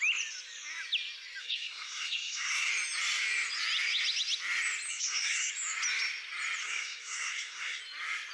Unnamed Road, Colomieu, France - 19990502 0421 lac-arboriaz 00-21-47.055 00-45-12.666
19990502_0421_lac-arboriaz
tascam DAP1 (DAT), Micro Tellinga, logiciel samplitude 5.1
2 May 1999, ~04:00